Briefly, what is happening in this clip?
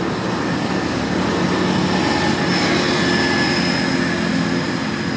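A steady low background hum.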